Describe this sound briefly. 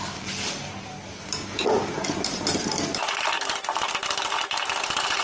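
Cling film crinkling as it is pulled off a bowl.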